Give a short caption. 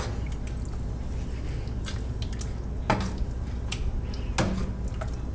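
Metal spoon stirring thick tomato sauce and chopped greens in a stainless steel pot: faint wet squishing, with a few short clinks of the spoon against the pot.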